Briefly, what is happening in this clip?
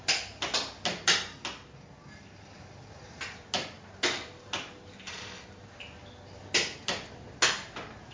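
A series of sharp knocks in three irregular clusters of several quick strikes each, over faint steady background noise.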